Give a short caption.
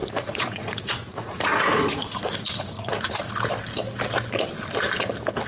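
A person chewing and biting mutton and biryani rice, with many irregular mouth clicks and smacks.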